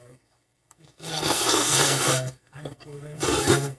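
A person slurping instant ramen noodles into his mouth: a long slurp of about a second and a half, then a shorter one near the end.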